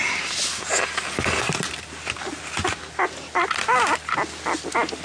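A 12-day-old Akita puppy squeaking and whining in short, high calls, most of them bunched together in the second half. A few sharp knocks and scrapes come about a second in.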